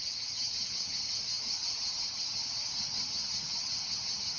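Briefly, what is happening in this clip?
Cicadas singing in a loud, steady chorus, a high buzzing drone, with a few faint clicks and knocks.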